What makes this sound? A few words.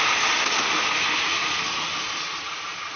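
train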